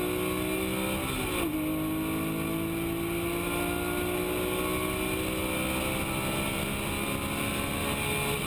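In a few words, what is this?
race car engine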